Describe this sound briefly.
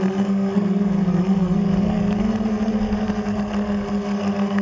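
Quadcopter's electric motors and propellers buzzing steadily, heard from a camera mounted on the craft, the pitch stepping up and down a few times as the throttle changes.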